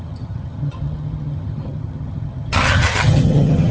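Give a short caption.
Honda Civic's D15Z1 1.5-litre VTEC-E four-cylinder, fitted with an eBay exhaust (4-2-1 header, test pipe, big-can muffler), being started: a few small clicks.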